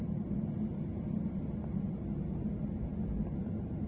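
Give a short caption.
Steady engine drone of a Lion Air airliner taxiing, heard inside the passenger cabin, with most of its weight in a low hum.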